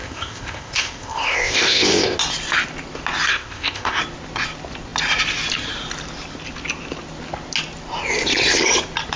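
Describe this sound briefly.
Wooden spoon tapping and scraping against a ceramic bowl as the last of a spicy beef soup (yukgaejang) is scooped up and eaten.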